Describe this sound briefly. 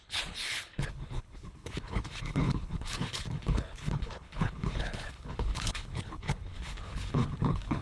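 Sharpened flathead screwdriver scraping and chipping into birch wood in quick, irregular strokes.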